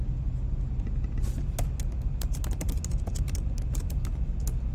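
Computer keyboard typing: a run of quick, irregular key clicks starting about a second in, as a short line of text is typed.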